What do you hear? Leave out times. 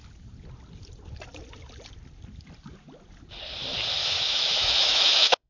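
Kayak paddles dipping and water lapping around a sit-on-top kayak's hull, faint and irregular.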